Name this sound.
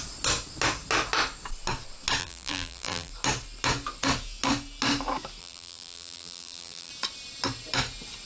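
hammering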